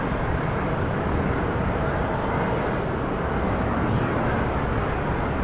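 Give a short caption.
Jet airliner engine noise, steady, mixed with gusty storm wind rumbling on the microphone.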